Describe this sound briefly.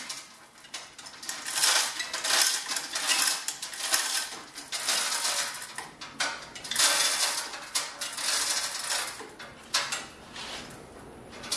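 Hand chain of a manual chain hoist being pulled hand over hand to lift a heavy load.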